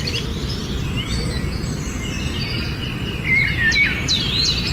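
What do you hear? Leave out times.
Many small birds chirping and twittering, a dense run of quick overlapping calls with louder bursts of chatter now and then.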